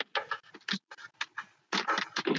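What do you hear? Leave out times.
Computer keyboard typing.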